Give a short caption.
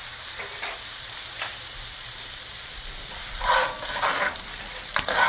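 Diced onions sizzling in melted butter in a cast iron skillet.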